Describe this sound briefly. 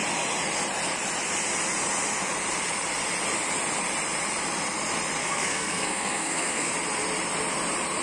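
Eurofighter Typhoon's twin EJ200 turbofan engines running as the fighter taxis, a loud steady rush with a high whine that slowly rises and falls in pitch.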